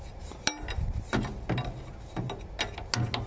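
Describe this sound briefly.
Steel wrench clicking and clinking against hose-fitting flange bolts as they are turned and tightened by hand, in many irregular sharp clicks.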